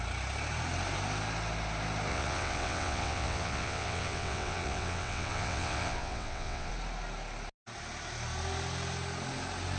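Diesel tractor engine running, its note shifting up and down, with a sudden break in the sound about eight seconds in.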